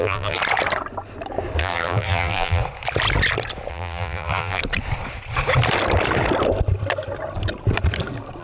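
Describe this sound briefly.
Sea water sloshing and splashing over a GoPro in its waterproof housing at the surface, muffled and coming in uneven surges.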